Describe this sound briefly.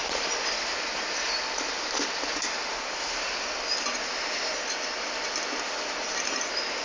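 A rabbit drinking beer.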